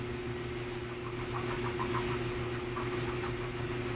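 A steady low hum under an even hiss of background noise, with faint brief sounds in the middle.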